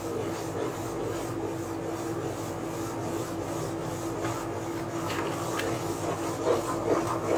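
Wooden spatula stirring semolina in a nonstick pan as it is poured into simmering water, a faint steady scraping with a few louder scrapes and clicks in the second half. A steady low hum runs underneath.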